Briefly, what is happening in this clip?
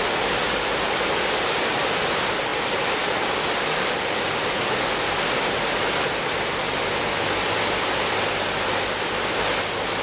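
Steady rush of river water pouring over broad rapids.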